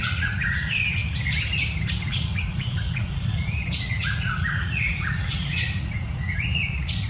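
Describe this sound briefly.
Birds chirping and calling all through, many short quick chirps and glides, over a steady low rumble.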